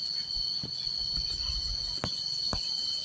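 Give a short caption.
A steady, high-pitched insect drone.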